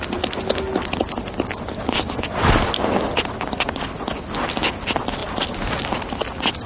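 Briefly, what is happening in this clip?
A weasel eating: dense, irregular crunching and chewing as it bites into its food.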